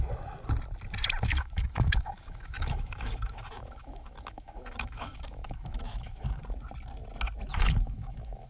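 Water noise picked up during a spearfishing dive: a steady low rumble of moving water with many small clicks and crackles, and a few louder crackling bursts about one, one and a half and seven and a half seconds in.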